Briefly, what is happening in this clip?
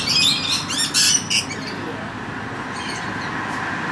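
Parrots squawking and chattering in short, high calls, in two spells, over a steady low rumble of city background noise.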